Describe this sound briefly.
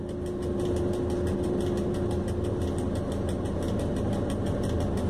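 Steady low running rumble inside the cab of a PKP ET22 electric freight locomotive under way, with a faint hum that comes and goes.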